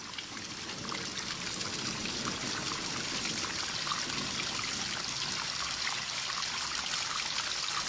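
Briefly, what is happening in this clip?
Sound played back from a video soundtrack.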